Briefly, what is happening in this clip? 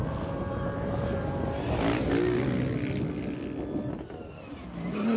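Off-road rally buggy's engine revving hard as it climbs a sand dune and passes close by.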